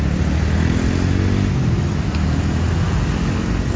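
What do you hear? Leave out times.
Street traffic: motor vehicle engines running close by.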